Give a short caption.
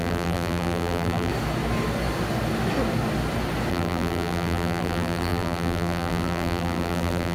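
A New York City Subway R188 7 train pulls out of an underground station, over a heavy rumble of cars and wheels.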